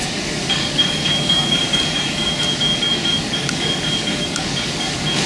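Indoor room tone: a steady low background hum, with a faint, thin, steady high-pitched tone joining about half a second in.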